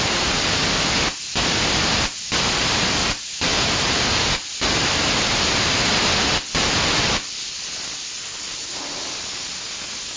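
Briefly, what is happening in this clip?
Plasma cutter torch, a Weldinger AG60 pilot-arc torch on a Parkside plasma cutter converted to pilot arc, firing its pilot arc in open air: a loud hiss of arc and compressed air, broken by several brief dropouts.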